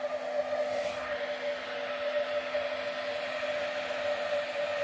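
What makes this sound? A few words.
hair dryer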